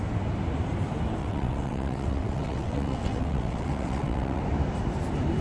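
Steady low rumble of city traffic and street ambience at a busy intersection, with no single sound standing out.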